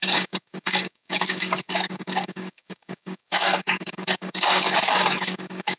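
Foil wrapper of a hockey card pack crinkling and tearing as it is pulled open by hand, in short irregular bursts that are loudest about four and a half seconds in and stop shortly before the end.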